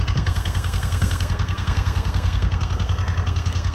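An engine idling with a low, fast, even putter that keeps the same speed.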